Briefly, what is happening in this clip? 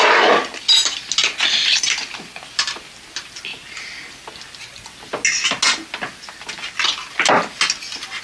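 Cutlery clinking and scraping on plates and a ceramic serving bowl as a spoon works through mashed potatoes at a dinner table: scattered, irregular light clicks with no rhythm.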